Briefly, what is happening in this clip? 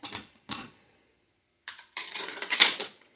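Bally electromechanical slot machine played several times over: each handle pull sets off a burst of mechanical clicking and clunking as the reels spin and stop.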